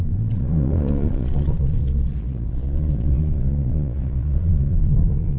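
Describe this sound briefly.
BMW M340i's turbocharged 3.0-litre inline-six pulling the car along through snow, a steady low engine hum over a dense rumble of tyres and road noise.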